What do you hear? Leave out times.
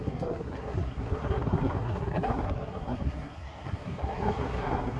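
Wind buffeting the microphone.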